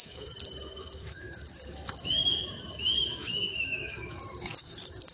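A steady, high insect drone from crickets, with a bird giving three short, arching whistled calls in quick succession about two seconds in.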